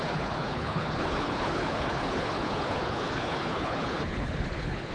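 Steady rushing of wind and churned water alongside a moving car ferry, heard from its open upper deck. The hiss shifts slightly about a second in and again near the end.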